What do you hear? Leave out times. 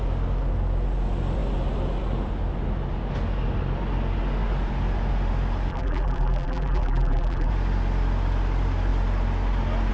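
Idling diesel semi-truck engines: a steady low rumble with no change in pitch.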